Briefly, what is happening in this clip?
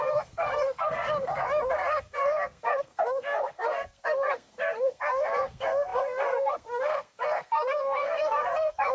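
A pack of beagles baying on a rabbit's track, several hounds' voices overlapping in a continuous string of short cries.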